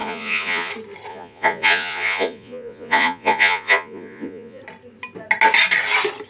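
A spoon scraping and stirring around a black pressure-cooker pot while raw chicken is mixed with spices and oil, in four separate bouts of scraping about a second each.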